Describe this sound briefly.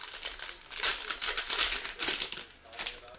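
Foil wrappers of Panini Prizm basketball hobby packs crinkling in a run of irregular crackles as the packs are handled and opened.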